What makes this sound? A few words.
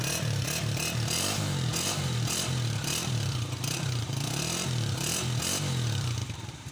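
motorcycle engine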